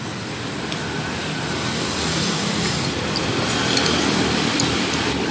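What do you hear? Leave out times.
Busy roadside ambience: indistinct background voices and passing road traffic, with occasional sharp clinks of a metal spoon against a glass plate.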